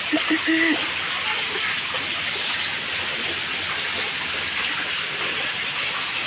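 Water gushing steadily from an inlet pipe and splashing into a concrete koi pond.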